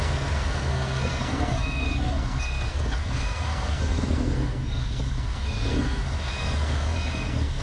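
Diesel engine of a Tadano GT550E truck crane (Nissan Diesel PF6TB) running steadily as the crane is manoeuvred slowly, with a warning beeper sounding short high beeps at regular intervals over it.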